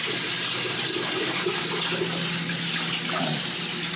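Water running faintly from a tap into a sink, with a low steady hum for a couple of seconds midway.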